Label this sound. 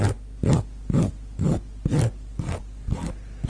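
scratching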